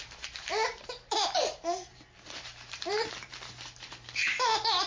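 Five-month-old baby girl laughing in short bursts, then a longer run of laughter near the end, while a sheet of paper is crumpled and crinkled in front of her.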